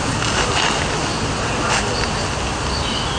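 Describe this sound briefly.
Outdoor woodland ambience: a steady background hiss with scattered faint bird chirps.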